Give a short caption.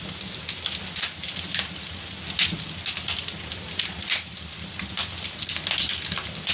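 Wood logs burning on a fireplace grate, crackling with irregular sharp pops and snaps over a faint low steady hum.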